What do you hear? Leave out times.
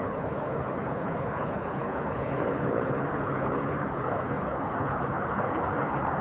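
Distant Boeing 737-300 on final approach, its CFM56-3 turbofan engines a steady, even jet noise.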